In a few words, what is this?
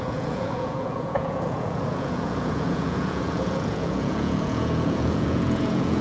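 motor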